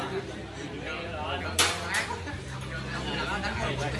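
Indistinct chatter of several people over a steady low hum, with two sharp clicks about two seconds in.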